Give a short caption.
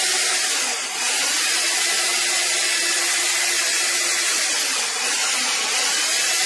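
Rotary hammer in drill-only mode, driving a homemade lathe drilling head as a twist drill bores through a metal disc. The motor runs with a steady whine whose pitch sags and recovers as the bit loads up.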